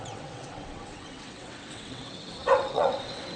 Orthodox Assumption Monastery of the Caves, Bakhchsysaray, Crimea, Ukraine - Into the valley, into the chapel
The Assumption Monastery of the Caves is carved into a cliff. The date of it's foundation is disputed, although local monks assert that it originated as early as the 8th century but was abandoned when Byzantium lost its hold on the region. The current monastic establishment dates back to the 15th century.
In 1921 the monastery was closed by the Soviet government. After the dissolution of the Soviet Union and Ukrainian independence the monastery was reopened to the public in 1993. The self-empowered garde of Kosaks protects the site with whips and sabre against wrong behaving people and the local Tatars, whom they consider as a threat.
From the steps up into the entrance-hall-chapel, with a zoom recorder I catch the clouds of shouting swallows, monks and their herds of goats, sheep and cows in the valley, a huge modern drill carving deeper into the mountains on the other side and behind me tourists and helpers of the monastry pass.